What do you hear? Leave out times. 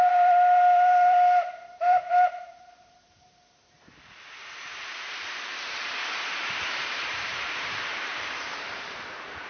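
Steam locomotive whistle.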